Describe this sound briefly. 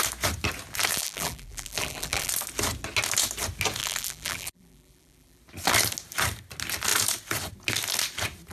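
Hands pressing and squeezing slime against a flat surface, trapped air pockets popping in rapid clusters of sharp crackles, with three short pauses.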